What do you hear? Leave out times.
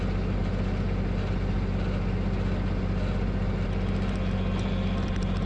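LS compact tractor's diesel engine running at a steady speed, an even low drone that holds the same pitch throughout.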